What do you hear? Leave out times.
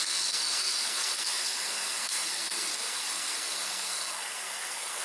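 Insects calling.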